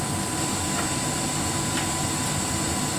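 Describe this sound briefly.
Hotpoint heat pump tumble dryer running steadily: a constant low hum with a faint, steady high-pitched tone.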